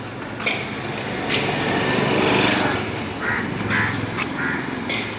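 Street noise: a motor engine running steadily, louder about halfway through, with several short harsh animal calls over it.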